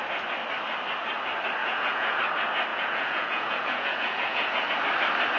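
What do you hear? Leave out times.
Peppercorn A1 Pacific steam locomotive 60163 Tornado working hard on the move, its rapid three-cylinder exhaust beat growing steadily louder as it approaches.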